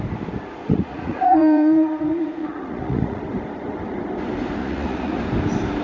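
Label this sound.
train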